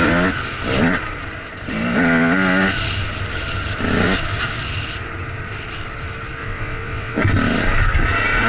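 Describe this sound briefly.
Dirt bike engine being ridden hard over rough trail, the revs rising and falling again and again as the throttle is opened and closed.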